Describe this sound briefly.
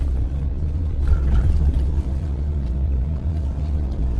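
Steady low engine and tyre rumble of an off-road vehicle driving over desert sand, heard from inside the cabin.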